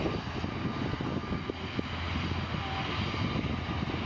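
Airbus A321-211's CFM56 turbofan engines running as the airliner rolls along the runway: steady jet noise with a strong low hum.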